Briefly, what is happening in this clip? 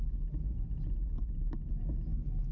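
Steady low rumble of a moving vehicle.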